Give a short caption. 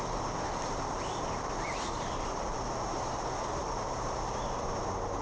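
Steady chorus of insects, a constant high-pitched drone, over an even low rushing noise, with a few faint short chirps.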